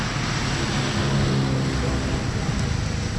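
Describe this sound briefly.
Steady rushing wind noise buffeting the microphone, over traffic on a wet road.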